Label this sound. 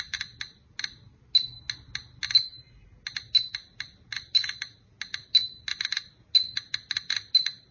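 clinking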